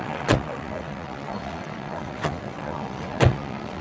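Car doors being shut on a sedan: three sharp thumps, the loudest near the end, over a steady low street background.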